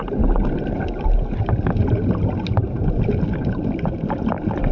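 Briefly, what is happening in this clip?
Scuba regulator breathing heard underwater.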